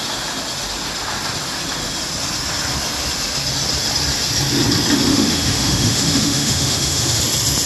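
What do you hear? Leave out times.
OO gauge model train running on its track: a steady whir of the small electric motor and wheels on the rails.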